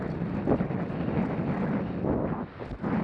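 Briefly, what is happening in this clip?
Wind rushing over the microphone of a body-mounted camera on a fast downhill mountain bike run, with the tyres rumbling over a dry, loose dirt trail. The bike rattles and knocks sharply over bumps and roots throughout.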